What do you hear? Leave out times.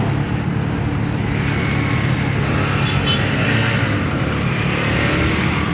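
Vehicle engine running steadily in busy street traffic, heard from a moving vehicle.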